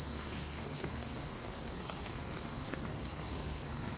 水上巷, 桃米里, Puli Township - Cicadas cries
Facing the woods, Raindrop sound, Cicadas cries
Zoom H2n MS+XY